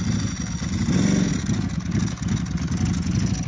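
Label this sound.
motorcycle engine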